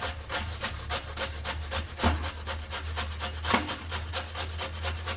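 Peeled white radish (mooli) rubbed back and forth on a small handheld stainless-steel grater: a fast, regular rasping of about five strokes a second.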